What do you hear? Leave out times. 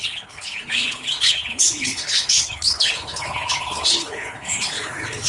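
Caged exhibition budgerigars chattering, with a steady stream of short, quick chirps and squawks.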